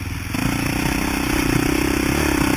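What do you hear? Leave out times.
Honda TRX450R quad's single-cylinder four-stroke engine running while riding.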